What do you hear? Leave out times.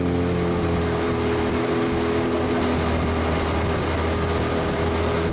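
Outboard motor of a coach's launch running steadily at cruising speed, its pitch shifting slightly a few times as the throttle changes.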